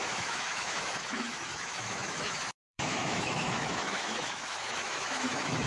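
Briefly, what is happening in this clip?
Storm wind and heavy rain.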